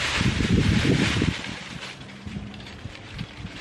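A thin plastic bag rustling and crinkling as a gloved hand rummages through it. The rustling is loudest for the first second and a half, then drops to quieter, scattered rustles.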